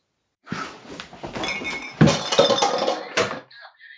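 A person thrashing about on a bed: rustling bedclothes with a run of thumps and a few clinks, the loudest knocks a little after two seconds and again near the end, followed by a couple of short high chirps.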